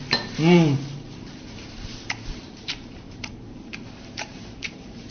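A man's short voiced hum of relish, then eating chicken neck bone: sharp clicks about twice a second as he chews.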